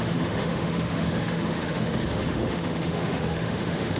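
Kubota DC93 rice combine harvester's diesel engine running steadily with a constant low hum as the machine crawls on its tracks through deep, boggy mud.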